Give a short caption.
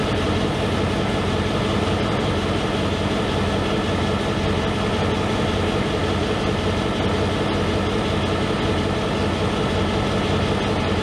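Diesel-electric locomotives, a P class and a T class, idling at a standstill: a steady engine note with an even, regular low throb.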